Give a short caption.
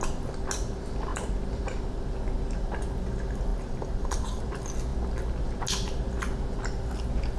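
A person chewing a mouthful of burrito close to the microphone: irregular, quick mouth clicks and smacks. A steady low hum runs underneath.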